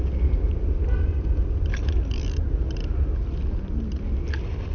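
Steady low rumble of wind on an outdoor microphone, with two brief scratchy hissing sounds, one about two and a half seconds in and one near the end, and faint distant voices.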